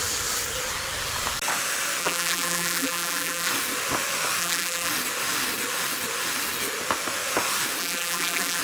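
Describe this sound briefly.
Angle grinder fitted with a sanding pad, running steadily while sanding a pine board: a continuous hiss of abrasive on wood over a faint motor whine.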